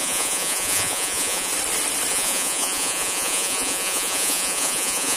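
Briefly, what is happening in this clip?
Broth boiling in a wok, with a steady bubbling hiss.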